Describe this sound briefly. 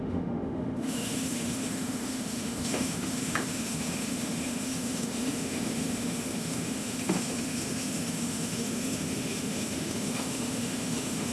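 Kitchen faucet running into a sink, the stream splashing over an emptied capacitor can held under it to rinse out its oil.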